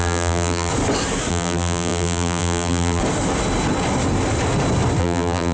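Train moving along the track close to Norfolk & Western steam locomotive #475: a steady rumble of wheels on rail with light clicking over the rail joints.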